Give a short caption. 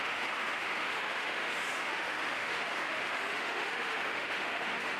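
Large audience applauding steadily, a dense even clapping that holds without a break.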